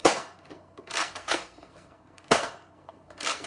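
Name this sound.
toy blaster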